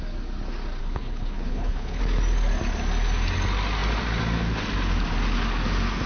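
A motor vehicle driving past on a wet street, its low engine rumble swelling about one and a half seconds in under the hiss of tyres, with a thin high whine above it for a couple of seconds.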